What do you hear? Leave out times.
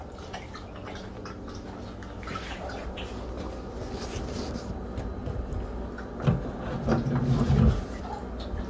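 Siberian husky licking peanut butter, with soft wet smacking and licking clicks.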